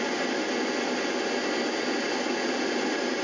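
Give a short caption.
Motor-driven cutter on a rose engine lathe running steadily through an ornamental cut in wood: a constant mechanical rush with a steady high whine.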